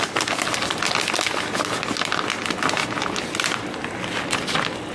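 Plastic bag of shredded cheese crinkling in the hand as the cheese is shaken out of it, a dense run of irregular sharp crackles that thins out near the end.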